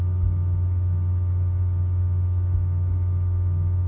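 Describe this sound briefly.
Steady low electrical hum in the recording, with several fainter steady higher tones over it.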